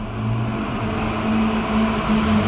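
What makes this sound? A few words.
jet airliner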